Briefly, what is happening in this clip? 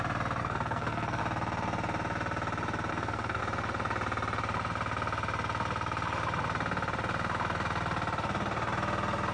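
Super Kama 14 hp engine on a Boyeth turtle mud boat running steadily under load as it drives the boat through deep mud.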